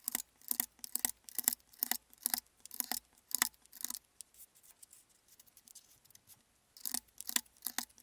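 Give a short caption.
Keycaps being pried one by one off a SteelSeries Apex Pro TKL keyboard with a keycap puller, and set down on the desk.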